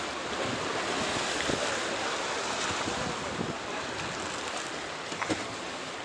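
Choppy sea waves slapping and splashing against a stone harbour quay, with wind blowing over the microphone.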